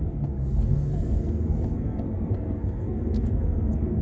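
Steady low rumble of a car driving along a street, heard from inside the cabin, with a few faint clicks about three seconds in.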